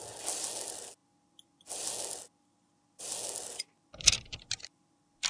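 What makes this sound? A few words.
grinder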